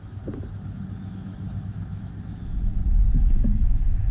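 A low rumble that swells up sharply about three seconds in and carries on, over a steady low background noise.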